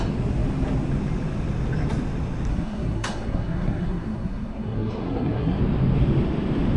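Railway platform ambience: a steady low rumble with wind buffeting the microphone, and a couple of faint sharp clinks.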